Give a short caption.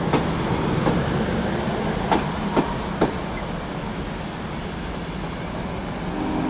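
Union Pacific streamlined passenger cars rolling slowly past on steel wheels: a steady rumble with irregular sharp clicks as the trucks cross rail joints.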